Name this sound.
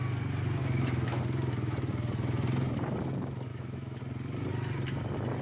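ATV engine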